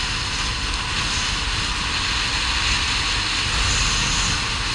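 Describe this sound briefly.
ATV engine running steadily while riding along a gravel track, with a constant rush of wind and tyre noise over the handlebar-mounted camera's microphone.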